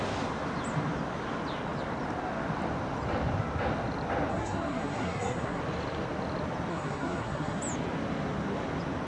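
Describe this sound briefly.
Steady outdoor rumble of distant vehicle traffic across the river, with a few faint, short, high chirps scattered through it.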